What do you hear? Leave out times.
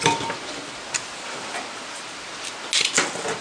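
Flower stems and leaves rustling as they are handled and pushed into floral foam, with a few sharp snips of pruning shears cutting stems.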